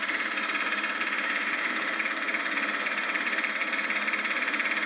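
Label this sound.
machine noise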